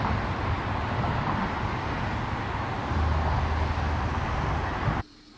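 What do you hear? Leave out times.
Street traffic noise.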